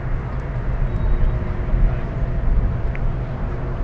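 Low, steady machinery hum of the P&O Arvia cruise ship passing close by, with a deep rumble and a few faint steady tones above it.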